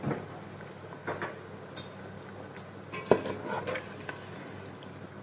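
A white slotted spatula stirring potato wedges in water in a cooking pot, with scattered light knocks and scrapes against the pot, the loudest about three and three and a half seconds in.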